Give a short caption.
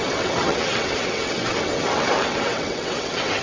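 High-velocity pet dryer blowing a steady blast of air through a wet dog's coat, a constant rushing noise with a faint steady whine from the blower motor.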